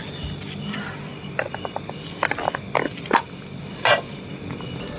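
Clicks and knocks of cooking gear being handled, a plastic container and a small metal pot, with two louder knocks a little after three and four seconds in. Faint steady insect chirring underneath.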